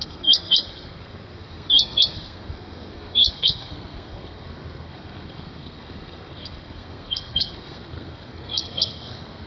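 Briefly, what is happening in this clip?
Quail calling.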